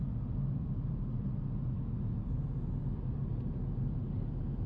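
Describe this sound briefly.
Steady low rumble of an Airbus A380's cabin in flight: airflow and engine noise heard inside the cabin.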